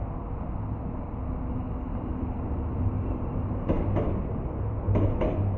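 Trams running on street track: a steady low rumble, with two pairs of sharp clacks about a second apart in the second half.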